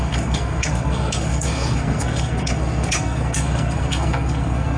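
Eating sounds at a table: irregular small clicks and taps of chopsticks against plastic food containers, with two louder clicks a little past halfway, over a steady low hum.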